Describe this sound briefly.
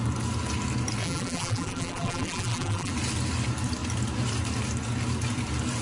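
A piece of cod coated in egg and flour sizzling in hot fat in a non-stick frying pan: a steady crackling fry, with a steady low hum underneath.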